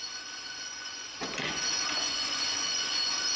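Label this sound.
school bell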